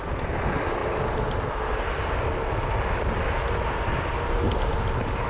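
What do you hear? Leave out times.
Varla Pegasus electric scooter ridden fast downhill: wind buffets the microphone in a dense rumble.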